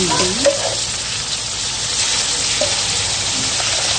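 Oil sizzling steadily in a wok as pieces of catfish are set in among frying ginger, onion and garlic, with one sharp knock about half a second in.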